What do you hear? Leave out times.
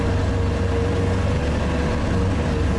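Sherp all-terrain vehicle's diesel engine running steadily, heard from inside the cab as a low drone.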